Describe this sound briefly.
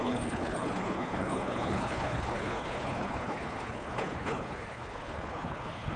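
City street traffic.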